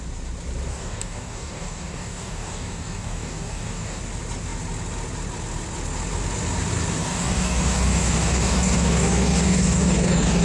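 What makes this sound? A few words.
railbus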